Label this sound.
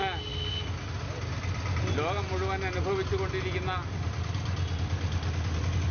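vehicle engine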